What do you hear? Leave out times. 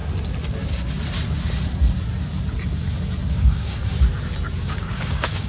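Two dogs play-wrestling in a pile of dry straw: rustling and scuffling.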